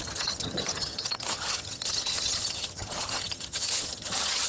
Playing around with a rusty chain and small stones, Romney Marsh, UK - Playing around with a rusty chain and small stones
The fishing industry has left its mark on Dungeness beach – derelict boats, disused rails and winches, metal debris, abandoned tangled nets are everywhere. Five links remain of this old rusty chain attached to something immovable underground, but it's sound rings and clinks when played with hands and stones.
26 July 2021, 09:13